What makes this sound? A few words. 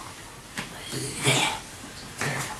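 person coughing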